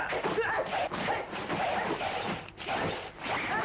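Loud, rough shouting and yelling of men fighting, a dense rush of cries with brief breaks.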